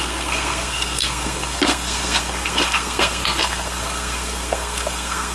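Close-miked chewing: mouth sounds with a few short, sharp wet clicks, the loudest about one and a half seconds in.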